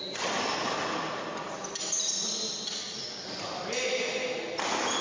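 Badminton doubles rally in a large echoing hall: rackets striking the shuttlecock and shoes squeaking on the court, with players' voices mixed in.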